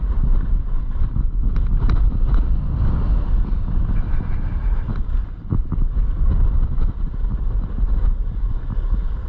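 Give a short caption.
Wind buffeting the microphone while skiing downhill, a loud steady rush that swells and eases.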